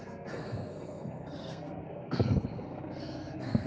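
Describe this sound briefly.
Narrowboat's diesel engine idling steadily.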